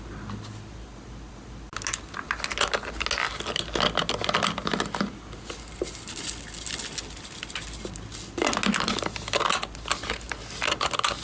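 Crinkly crackling of a soft plastic Hello Kitty-shaped container being squeezed and shaken while glitter and sprinkles pour out onto slime. It comes in two spells of dense clicks, the second starting a little past halfway.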